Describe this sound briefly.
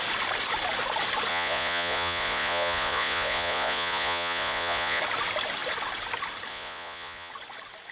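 Steady running-water sound, like a trickling stream, with a faint high steady tone above it.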